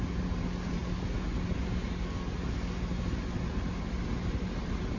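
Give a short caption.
Regal 2665 express cruiser's sterndrive engine running steadily at cruising speed, a low, even drone, with wind rushing over the microphone and water noise from the hull.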